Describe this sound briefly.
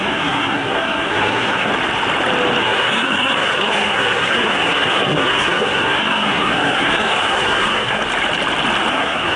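Small sea waves lapping and sloshing against a rocky shore: a steady watery wash.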